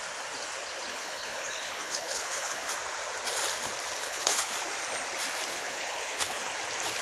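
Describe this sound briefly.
Shallow river running over a rocky bed, a steady rush of water, with a few short sharp clicks over it.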